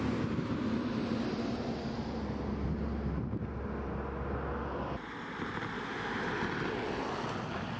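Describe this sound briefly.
Road traffic noise beside a highway.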